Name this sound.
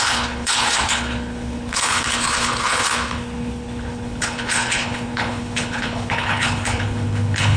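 nut and bolt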